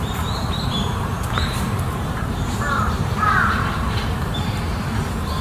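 Crows cawing: one caw at the start and two more close together about two and a half seconds in. Small birds chirp faintly between them over a steady low rumble.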